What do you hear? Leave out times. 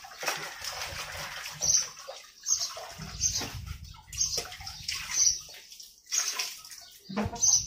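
Garden trowel scooping and scraping potting soil into a shallow plate, with the crumbly rattle of soil dropping and a few louder scrapes.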